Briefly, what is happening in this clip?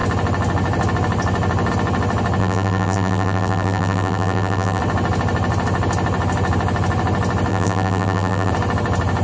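Electrolux LTC15 top-load washing machine in its spin cycle, the motor turning the basket with a steady hum that holds one pitch throughout.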